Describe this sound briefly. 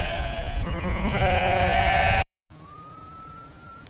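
Goat bleating.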